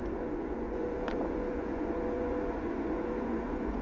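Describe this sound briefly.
The Condor Rapide high-speed catamaran ferry's engines run with a steady drone and hum as it manoeuvres slowly in to dock, under a steady rushing noise.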